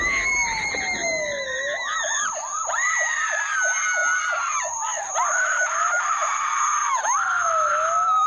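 A loud crash at the start, then police sirens wailing and yelping, mixed with a woman screaming: a horror film's soundtrack.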